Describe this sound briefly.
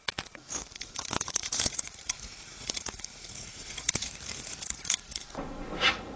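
Small clicks and scraping of tool work on a plastic leaf-vacuum housing.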